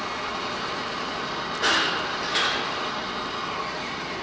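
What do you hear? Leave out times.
Pipe coating plant machinery running with a loud, steady industrial din. Three short, sharp bursts cut through it.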